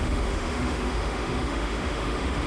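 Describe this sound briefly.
Caterpillar long-reach excavator's diesel engine running steadily under working load.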